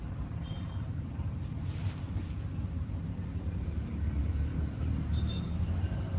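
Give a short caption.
Steady low rumble of passing street traffic.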